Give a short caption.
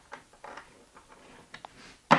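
A few light clicks and knocks as a hex driver turns the locking bolt of a stainless steel Power loc bench dog.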